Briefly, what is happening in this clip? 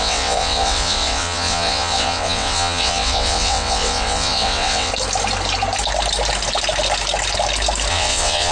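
Steady running, trickling water, unbroken, with many small crackles through it.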